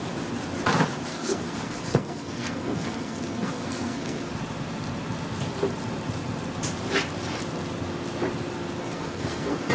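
Kitchen work noise: a steady hum and hiss with occasional sharp knocks and clatter.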